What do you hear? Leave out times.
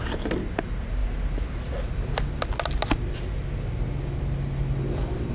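Hands rummaging through a cardboard box of small odds and ends, with irregular clinks, knocks and rattles of glass, plastic and wicker items and the cardboard being shifted, over a steady low rumble.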